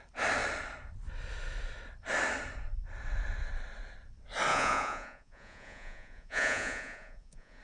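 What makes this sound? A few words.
breathing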